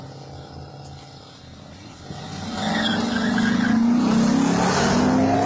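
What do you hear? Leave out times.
Two cars, a Jeep Grand Cherokee and a Ford Mustang, launching at full throttle in a quarter-mile drag race.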